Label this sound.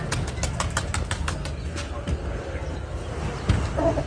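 pigeon wings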